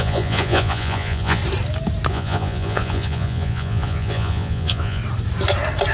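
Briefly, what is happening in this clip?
Hands rummaging and scratching through shredded, fibrous palm-trunk pith, with scattered sharp clicks and taps.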